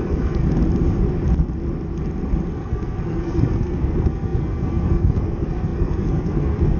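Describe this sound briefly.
Wind buffeting the microphone of a camera moving at racing speed in a bicycle criterium, a steady rush with a constant hum underneath.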